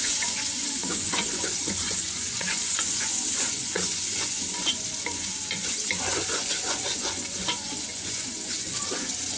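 Sliced red onions and ginger frying in hot oil in a pot: a steady high sizzle with many small crackles, and a wooden spoon scraping and stirring through them.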